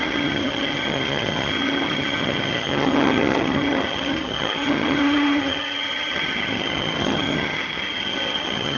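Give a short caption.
Align T-Rex 800 RC helicopter in flight, heard up close from on board: a loud, steady high whine from its drive and rotor, with brief dips and wobbles in pitch as it manoeuvres.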